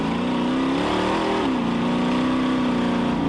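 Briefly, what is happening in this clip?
A 560 hp race Jeep engine running through Dynomax race bullet mufflers, heard from inside the cab.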